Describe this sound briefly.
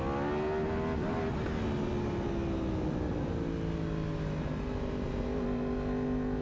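2018 Yamaha R1's crossplane inline-four engine under way, its pitch climbing and dropping several times as the throttle is opened and rolled off.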